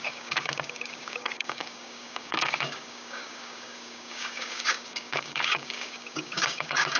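Irregular clicks and crackles of a clear plastic sheet flexing as a rubber toy frog is pressed flat beneath it, sparse at first and thickening into a dense crackle about seven seconds in.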